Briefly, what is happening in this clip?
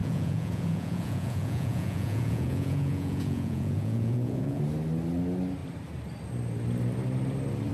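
A motor vehicle engine running close by with a steady low hum.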